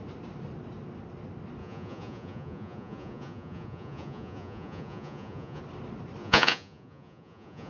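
Steady low room hum, then about two-thirds of the way in a single sharp, loud double clack as the piston of a .460 Rowland V2 damper motor, held apart against its vacuum, comes free of the cylinder and drops onto the board.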